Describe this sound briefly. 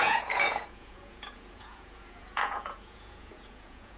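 Kitchenware clattering as ceramic bowls and a wooden rolling board are moved and set down on a counter.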